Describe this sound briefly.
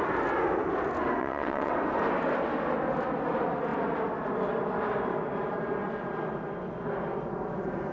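Boeing 737-800's CFM56-7B jet engines at takeoff power climbing away, their whine sliding down in pitch as the aircraft recedes.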